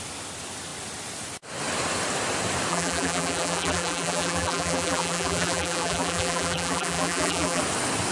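Swollen mountain stream rushing over and around boulders in a steady roar of water. About one and a half seconds in, the sound drops out for an instant and comes back louder.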